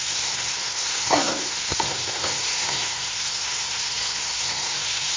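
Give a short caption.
Chopped onions sizzling steadily as they fry in hot oil in a pan. A spoon stirs and scrapes them against the pan now and then.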